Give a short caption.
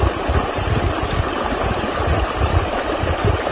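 Small woodland stream running steadily over a low step of stones, its water splashing in a continuous even rush.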